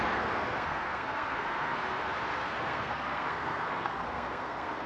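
Steady rushing noise of road traffic on a busy main road, continuous tyre and engine noise. It drops out for an instant just after the start and comes back a little louder.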